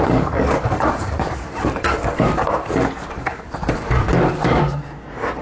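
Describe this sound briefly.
Red foam puncture-protection insert (Tannus Armour) being pushed by hand into a fat e-bike tire on its spoked wheel: irregular rubbing and scuffing of foam against tire rubber, with many light clicks and knocks.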